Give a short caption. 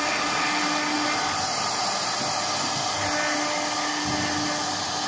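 CNC router spindle running and routing grooves into an MDF sheet: a loud, steady machine whine over the noise of the cut, with a constant hum under it.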